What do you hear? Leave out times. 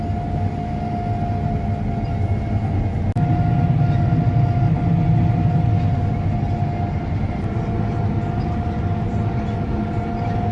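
Combine harvester running steadily while harvesting soybeans.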